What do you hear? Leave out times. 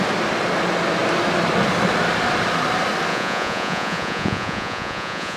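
Commuter train rolling past along the platform: a steady loud rush of wheels on rail that fades as the last car clears.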